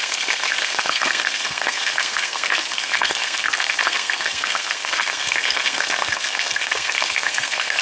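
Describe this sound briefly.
Food frying in hot oil in a wok, a dense crackling sizzle.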